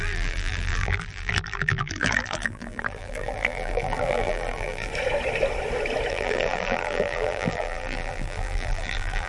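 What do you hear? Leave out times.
Pool water sloshing and splashing around a camera held half in the water, over a heavy low rumble.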